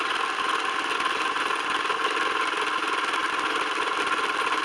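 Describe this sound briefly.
Vevor 4500 high-pressure PCP air compressor running steadily, pumping air into an air rifle's reservoir as it fills toward 3,000 psi.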